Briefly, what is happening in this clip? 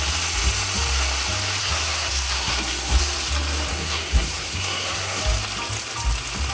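Halved napa cabbage and bacon sizzling steadily in hot olive oil in a frying pan while roasting to golden brown.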